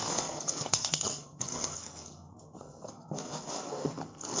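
Clear plastic packaging bag crinkling and rustling in the hands as it is opened and emptied. It is busiest in the first second or so, goes quieter in the middle, and crinkles again near the end.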